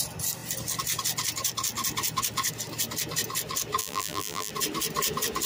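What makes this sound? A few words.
spice shaker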